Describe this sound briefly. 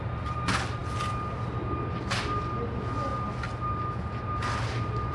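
Snow shovel scraping and knocking on the paved court in irregular strokes, over a steady low traffic rumble and a continuous high-pitched tone.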